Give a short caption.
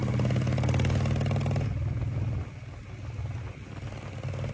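Harley-Davidson Shovelhead V-twin motorcycle running on the road, heard from the saddle, getting louder and quieter several times as it rides along.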